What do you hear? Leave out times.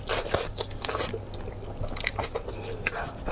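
Close-up biting and chewing of saucy braised sheep meat: wet mouth sounds with irregular sharp clicks and short bursts. A steady low hum runs underneath.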